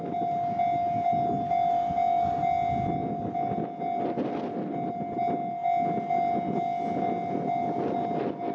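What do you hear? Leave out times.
Japanese level-crossing warning alarm ringing continuously at one steady pitch, with a Kintetsu train running slowly toward the crossing underneath it.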